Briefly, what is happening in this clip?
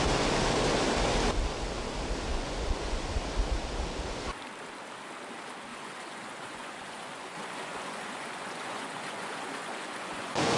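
Rushing water of a waterfall and rapids, a steady noise with no tones in it. It changes level abruptly several times.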